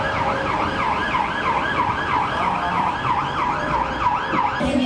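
Emergency vehicle siren on a fast yelp, its pitch sweeping up and down about three times a second, over street traffic; it cuts off abruptly near the end.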